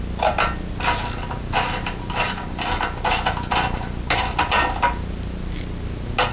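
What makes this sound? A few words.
ratchet wrench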